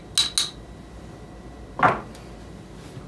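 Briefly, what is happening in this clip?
A metal spoon clinking against a small ceramic ramekin as sauce is scooped out.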